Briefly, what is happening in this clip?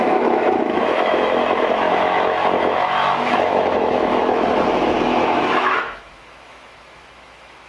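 Electric power saw cutting wood in two runs.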